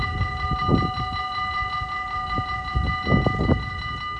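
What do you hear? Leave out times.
Dutch level-crossing warning bells ringing steadily.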